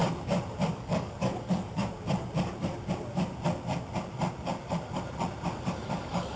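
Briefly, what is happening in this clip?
Steam locomotive pulling away with a train of passenger coaches.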